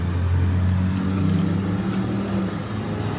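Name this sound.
car engine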